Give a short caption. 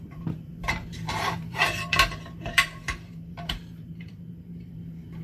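Metal parts of a UFP A-60 trailer brake actuator (cast master cylinder, bracket and steel housing) clinking and knocking together as they are handled and fitted. There are two busy spells of clinks, some ringing briefly, with a quieter stretch between, over a steady low hum.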